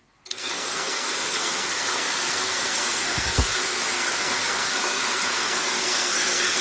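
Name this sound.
noise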